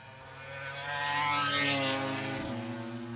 moto grand prix free practice three ... copse corner ... dpa 4060s to Zoom H5 ...